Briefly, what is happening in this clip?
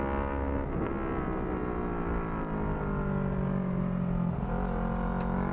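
CFMOTO NK400's parallel-twin engine running through a Yoshimura Alpha R77 aftermarket exhaust, heard from the rider's seat on the move. The engine note climbs under throttle and drops back several times as the rider accelerates, eases off and changes gear.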